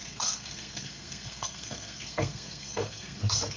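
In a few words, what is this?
frying egg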